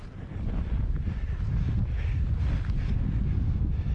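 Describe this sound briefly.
Wind buffeting the microphone of a skier's camera during a fast powder descent, with skis hissing through the snow.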